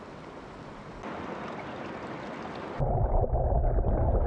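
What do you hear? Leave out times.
Shallow desert creek running over rocks: a steady rushing hiss that jumps in level at several cuts.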